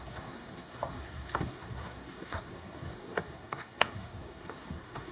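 A wooden spoon stirring seasoned ground meat in a large metal pot, with irregular knocks and scrapes of the spoon against the pot.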